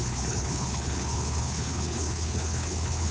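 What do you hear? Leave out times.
Avro Lancaster's Rolls-Royce Merlin V12 piston engines running during a ground run-up, a loud steady drone.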